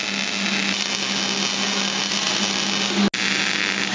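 Arc welding on a steel go-kart frame: a steady crackling hiss from the welding arc over a low hum. It drops out for an instant about three seconds in, then carries on.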